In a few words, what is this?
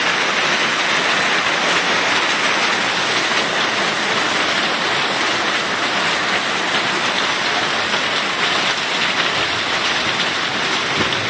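rain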